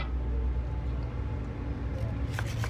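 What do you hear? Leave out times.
Hand scrub brush rubbing back and forth over the Honda CD 70 engine's detergent-wet cylinder fins.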